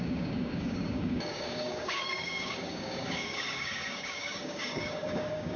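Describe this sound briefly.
Supervia Série 500 electric multiple-unit train running, its wheels clicking over rail joints.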